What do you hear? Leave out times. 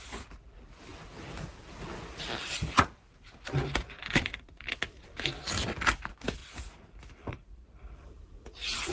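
Glossy pages of a photobook being turned and rubbed by hand: several separate papery swishes.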